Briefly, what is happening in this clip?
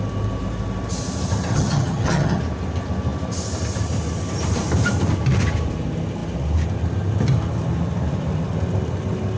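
A ZiU-682G trolleybus heard from inside while it rides, with steady running noise, a steady whine, and rattles and knocks.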